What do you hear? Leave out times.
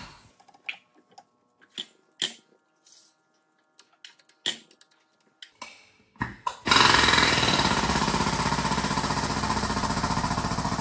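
Pneumatic pull cylinder running on compressed air, pressing a compact wheel bearing into a van's steering knuckle.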